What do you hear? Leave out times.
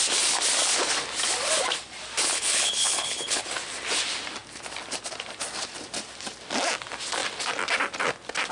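Zipper on a black fabric case being worked open and closed close to the microphone, with the textured fabric rubbing and scratching between pulls.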